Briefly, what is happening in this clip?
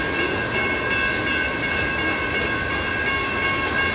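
Freight cars rolling past, wheels clacking over the rail joints.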